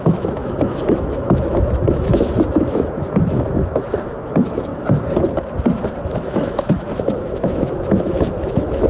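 Footsteps in fresh snow on a wooden boardwalk, at a steady walking pace of a little under two steps a second.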